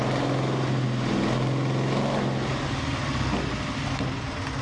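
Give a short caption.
A 1923 BMW R32's flat-twin side-valve engine running at low speed.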